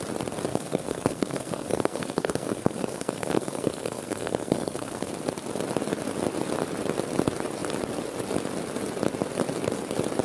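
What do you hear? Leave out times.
Heavy rain falling steadily, drumming on the tarp and tent fabric overhead as a dense patter of drops with no letting up.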